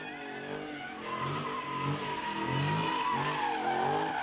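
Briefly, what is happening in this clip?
Car tyres squealing steadily as a car slides and drifts.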